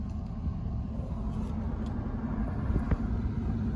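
Inside the cab of a 2022 Ford F-250 with the 7.3-litre gas V8, towing a heavy trailer at low speed: a steady low rumble of engine and road noise. A single short knock comes about three seconds in.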